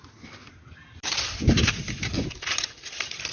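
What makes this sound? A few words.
leaves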